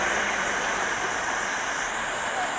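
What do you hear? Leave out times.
Steady outdoor background hiss, an even wash of ambient noise with no distinct events.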